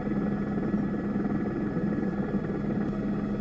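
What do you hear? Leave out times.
Steady drone of an aircraft engine, a strong low hum with several higher steady tones that shift in pitch a few times.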